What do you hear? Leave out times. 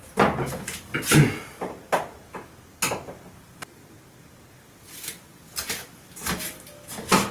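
Irregular clicks, knocks and light clatter of hands working at a Vaillant gas boiler's sheet-metal casing: a small metal cover being handled and screwdrivers picked up and set down while the cover screws are loosened.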